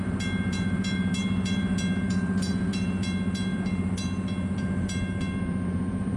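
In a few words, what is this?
crossing bell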